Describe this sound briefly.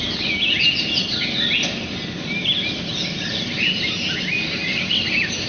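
A dense chorus of small birds chirping, many short calls overlapping, over a low steady background rumble.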